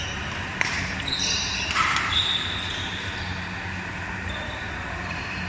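Badminton play in a large indoor hall: a few sharp racket hits on a shuttlecock and short high squeaks of court shoes on the floor, echoing over a steady low hum and faint voices.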